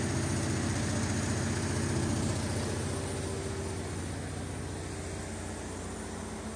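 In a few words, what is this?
diesel generator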